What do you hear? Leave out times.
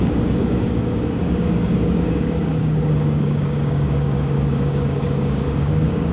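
A city bus under way, heard from inside: a steady engine drone and road rumble.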